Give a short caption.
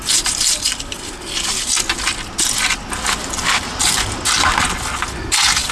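Wooden chopsticks stirring and mixing a plastic bowl of mulhoe with slushy, partly melted ice: an irregular run of crunching, crackling scrapes.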